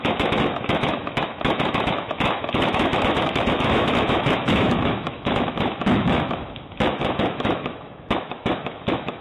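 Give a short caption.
A long, dense barrage of ground-level firecrackers going off in rapid, almost unbroken bangs and crackles.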